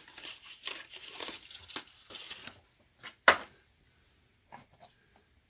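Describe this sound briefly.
Hands handling die-cast toy cars.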